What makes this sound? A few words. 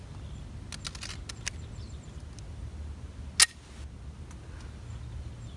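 pistol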